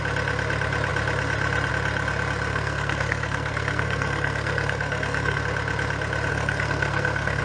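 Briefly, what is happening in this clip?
Husqvarna FS6600D concrete saw's John Deere four-cylinder turbo diesel engine running steadily at idle.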